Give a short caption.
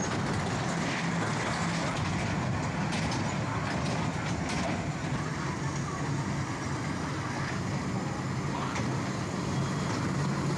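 Children's amusement ride running: a steady mechanical rumble with a low hum that comes and goes.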